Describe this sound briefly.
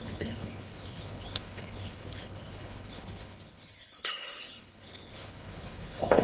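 Whisk stirring a milky liquid in a glass measuring jug, with faint light clicks of the wires against the glass, over a low steady hum.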